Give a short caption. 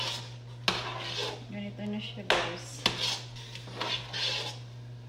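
Metal spoon scraping and clinking against the inside of a metal stockpot in many irregular strokes while stirring maja blanca, a corn and coconut-milk pudding, as it thickens. A steady low hum runs underneath.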